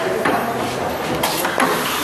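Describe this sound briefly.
Scattered sharp knocks and clacks of wood and tools being handled around a table saw, about five in all, with no motor running.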